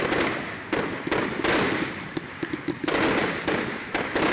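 Aerial fireworks bursting in rapid succession, about two bangs a second, each followed by crackle and a noisy tail.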